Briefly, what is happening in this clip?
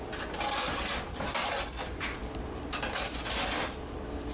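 Metal spatula scraping and clinking against a metal baking sheet and a ceramic plate as baked potatoes are lifted off the tray and set down.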